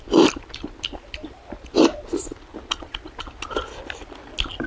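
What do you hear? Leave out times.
Close-up chewing of rice and fish masala eaten by hand, with many small mouth clicks and crunches.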